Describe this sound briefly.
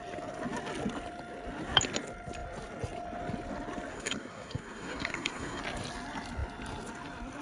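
Electric motor and drivetrain of a 1/10 scale Axial SCX10 II RC rock crawler whining steadily as it crawls over rocks. Scattered clicks and knocks of stones under the tyres come through.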